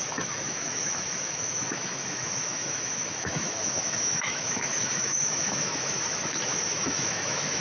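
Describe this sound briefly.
Steady high-pitched drone of insects in tropical forest, with scattered sharp clicks.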